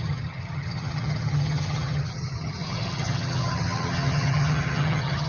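Demolition derby cars' engines running and revving hard, the pitch rising and falling, loudest about four seconds in.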